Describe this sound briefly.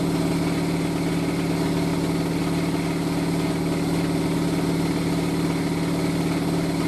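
Hoover A3060 front-loading washing machine running mid-cycle: a steady, even motor hum that does not pause or change.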